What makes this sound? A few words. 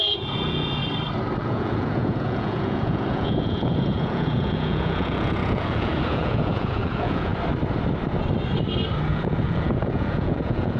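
vehicle horn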